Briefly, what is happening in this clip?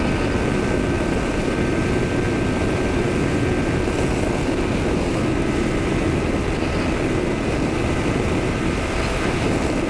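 155 cc single-cylinder sport motorcycle engine running at speed with steady revs, mixed with heavy wind rush on the microphone.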